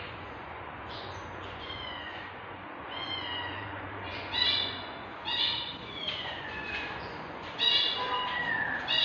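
Newborn kittens mewing: a string of short, high-pitched cries, several falling in pitch, growing louder and more frequent in the second half.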